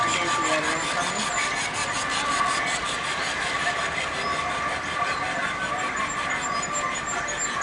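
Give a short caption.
Garden-scale model train running along its track.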